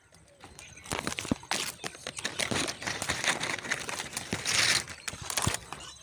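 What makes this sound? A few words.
vegetation rustling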